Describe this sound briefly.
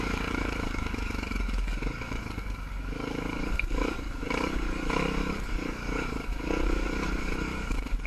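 Honda XR650R's single-cylinder four-stroke engine running as the bike rides over a rough stony track, with stones clattering and scraping under the tyres. Several loud bursts of rushing noise come and go along the way.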